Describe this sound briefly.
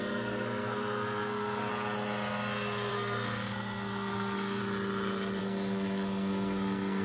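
Quad City Challenger amphibious ultralight's engine and propeller opening up to full power for takeoff.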